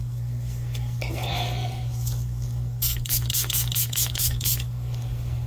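A spray bottle of rubbing alcohol spritzed over freshly poured resin: a rapid run of about ten short hissing sprays, roughly five a second, lasting about two seconds.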